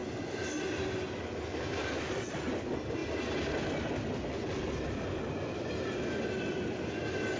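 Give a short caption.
Freight cars of a mixed freight train rolling past close by.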